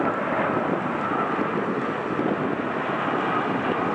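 Jet engines of a Boeing 787 Dreamliner passing low on final approach with gear down: a loud, steady engine noise with a faint whine held at one pitch.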